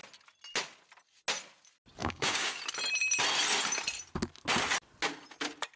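Things being thrown at and smashed against an old CRT television's casing: an irregular series of sharp impacts with cracking and breaking, a dozen or so over several seconds.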